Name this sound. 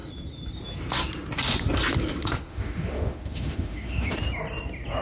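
bird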